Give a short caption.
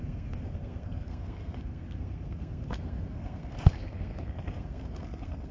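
Steady low rumble of wind on the microphone.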